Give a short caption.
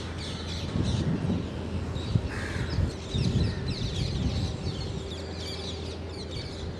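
Dense chorus of many birds calling over one another, mostly the shrill, repeated screeches of a large flock of rose-ringed parakeets.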